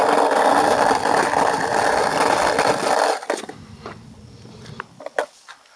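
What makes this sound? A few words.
skateboard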